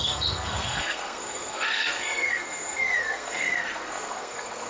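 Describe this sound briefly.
Running stream water with repeated bird calls.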